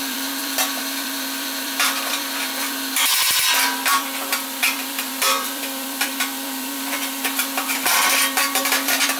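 Knocks, rubs and metal clatter as a stainless steel grill hood is handled and lifted off its hanging rig, with louder scraping bursts about three seconds in and near the end. Under it, a steady electric hum from a shop fan.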